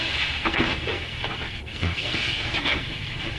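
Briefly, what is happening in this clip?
Scattered light taps, scratches and scrapes on a wooden board as a hand moves about on it, with phone handling noise, over a low steady hum.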